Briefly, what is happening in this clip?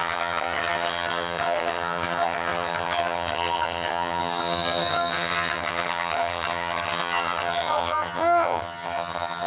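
Busy volleyball tournament hall: many voices of players and spectators talking and calling out, with volleyballs being hit and bouncing on the hardwood courts. Short, high referee whistle blasts sound several times.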